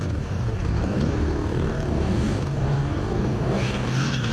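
Several enduro dirt bike engines running at once, revving up and down over one another.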